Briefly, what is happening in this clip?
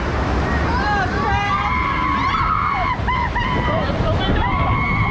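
Rushing whitewater and heavy spray dousing an open river-rapids raft, with riders letting out several long, held screams.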